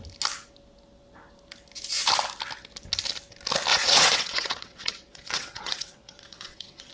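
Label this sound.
booster pack wrapper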